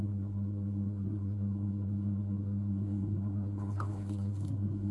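Electric potter's wheel motor humming steadily while wet hands work spinning clay, with a short wet splash about four seconds in as a hand dips into the wheel's splash pan.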